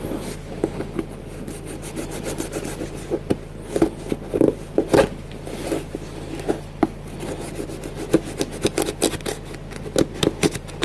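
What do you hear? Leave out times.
Hands handling a Nike Air Max 90 sneaker.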